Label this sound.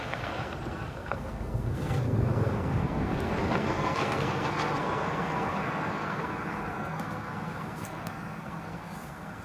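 vehicle engine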